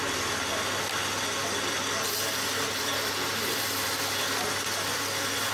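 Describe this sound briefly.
Manual metal lathe running under cut, a steady motor hum under the scraping noise of the tool cutting a metal nut.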